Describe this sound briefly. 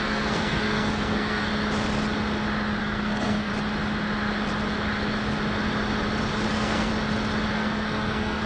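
Electric outrunner motor and propeller of a Bixler 1.1 foam RC plane in cruising flight, heard from the onboard camera.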